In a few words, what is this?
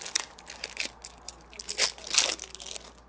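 card pack wrapper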